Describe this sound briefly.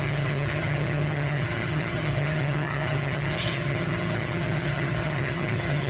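Steady low mechanical hum, with a few light clicks from small parts and a thin metal panel being handled.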